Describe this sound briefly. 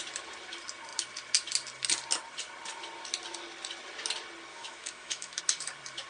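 Light, irregular clicking and tapping of small plastic toy parts and a small metal screwdriver being handled, as the clear plastic gearbox of a clockwork toy car is pried at and taken apart.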